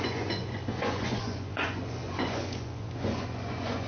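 Scattered faint clicks and light knocks of a clear plastic pudding basin being wiggled loose and lifted off a pudding on a ceramic plate: one sharper click at the very start, then four or so small knocks spaced irregularly, the clearest a little before two seconds in.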